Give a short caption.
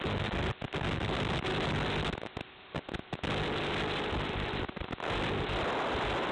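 Loud, steady rushing noise on an FPV plane's onboard audio downlink while the plane glides with its motor drawing almost no current.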